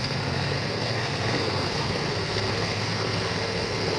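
Water splashing and churning steadily as a mass of fish thrash inside a seine net drawn tight in shallow pond water.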